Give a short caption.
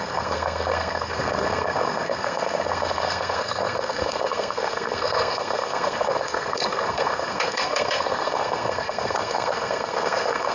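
Whole stuffed chicken frying in hot oil in a pot: a steady sizzle and bubbling of the oil.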